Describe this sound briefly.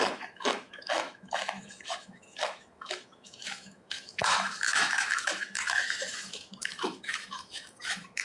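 Close-miked eating of pani puri: crisp fried puri shells crunching as they are bitten, and wet chewing of the filled, water-soaked shells. Many quick irregular crackles, with a few longer, louder bursts of crunching scattered through.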